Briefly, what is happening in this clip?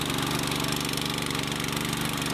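Small engine of a walk-behind mini tiller running steadily while it churns and harrows a flooded rice paddy.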